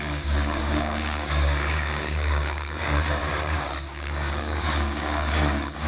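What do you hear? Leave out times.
XLPower 550 radio-controlled helicopter flying aerobatics.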